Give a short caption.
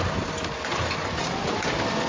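Rear-loader garbage truck running steadily with its hydraulic cart tippers working, as plastic trash carts are tipped and emptied into the hopper.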